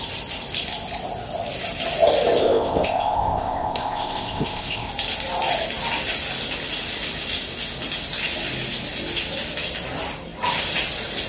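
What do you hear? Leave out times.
Shower water running steadily, spraying onto a tiled shower floor, with short wet slaps and squelches as feet in soaked socks shift on the wet floor.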